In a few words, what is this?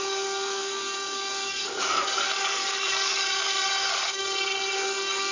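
CNC router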